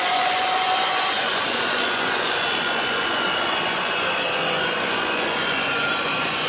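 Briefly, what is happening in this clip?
Lamborghini Aventador LP700-4's V12 pulling at full throttle on a chassis dyno. Its pitch climbs in several long sweeps, each cut off by a sudden drop at a gear change, over a steady rush of air from the cooling fans.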